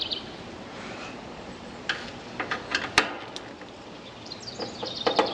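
Several sharp little metallic clicks and taps from tools and wiring being handled inside an AC condenser unit's service bay, scattered through the middle. A songbird's rapid trill of evenly repeated high notes sounds at the start and again near the end.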